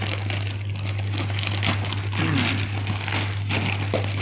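Plastic courier mailer bag crinkling and rustling in the hands as it is torn open and a cardboard box is pulled out of it, over a steady low hum.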